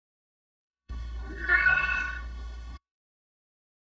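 A domestic cat meows once, a single drawn-out call about a second long, over a low steady hum. The sound cuts in and out abruptly.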